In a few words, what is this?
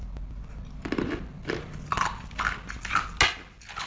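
ice crunching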